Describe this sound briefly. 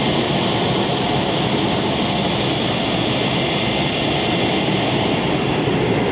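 Aircraft turbine engine running steadily: a loud, even rush of noise with a thin high whine on top.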